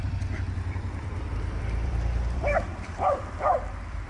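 A motorcycle engine idling, its note dropping away about three seconds in, as a dog barks three times in quick succession.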